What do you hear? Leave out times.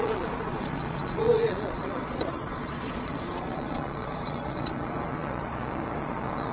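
A high-pressure drain jetter's engine runs steadily in the background.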